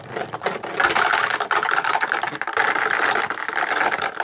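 Beyblade Burst spinning tops whirring and clashing in a plastic stadium: a loud, dense rattle of tops scraping across the floor and knocking together, fading out at the very end.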